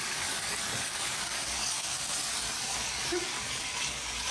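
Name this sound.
sizzling meat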